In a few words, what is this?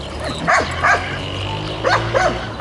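dog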